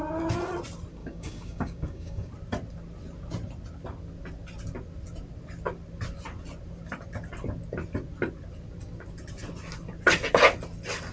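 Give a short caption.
Backyard hens calling.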